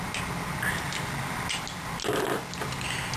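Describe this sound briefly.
Small clicks and ticks of a plastic kit being handled and fitted together.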